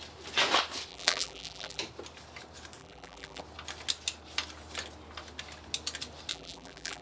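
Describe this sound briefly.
Socket wrench and metal tools clinking and clicking in irregular, scattered strokes while the starter motor's lower mounting bolt is tightened.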